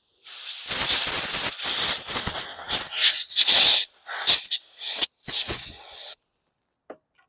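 Compressed air blasting debris off a lawn mower carburetor: a long hiss of about a second and a half, then a run of shorter bursts that stop about six seconds in.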